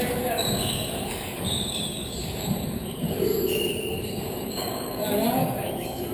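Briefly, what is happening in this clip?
A handball rally on a hardwood court that echoes.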